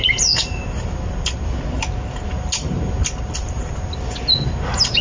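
Small songbirds chirping, a quick run of chirps at the start and a few short whistled notes near the end, with scattered sharp clicks in between from chewing and lip smacks as ribs are eaten by hand.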